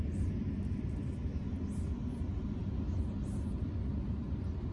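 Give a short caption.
A steady low rumble with no clear pitch, and faint brief hissing sounds now and then.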